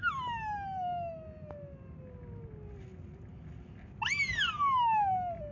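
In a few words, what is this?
child's voice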